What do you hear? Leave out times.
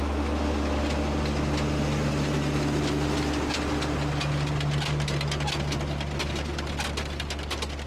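New Holland T6080 tractor's six-cylinder diesel engine running steadily under load as it pulls a potato planter, growing louder as the tractor nears, with scattered crackling clicks over the drone.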